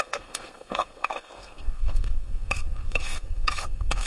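A spatula scrapes and taps against a steel frying pan of sizzling fish fillets and Brussels sprouts, with a run of sharp clicks. From about halfway through, a loud low rumble joins in.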